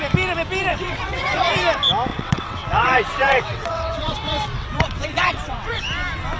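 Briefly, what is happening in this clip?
Shouts and calls from players and spectators across a soccer field, too far off to make out as words, with a few sharp knocks.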